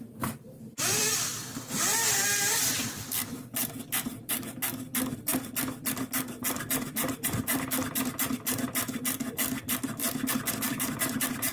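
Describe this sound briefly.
Hand tool working a rusted nut and screw in the wooden frame of an antique buck saw.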